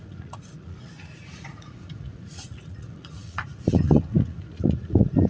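Low rumble of a car rolling slowly, with scattered faint ticks. From about three and a half seconds in, a quick run of loud, low thumps.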